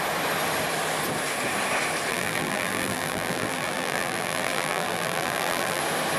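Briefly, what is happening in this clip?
Cat 336EL excavator's C9.3 ACERT diesel engine running steadily at working speed as the machine digs dirt with its bucket.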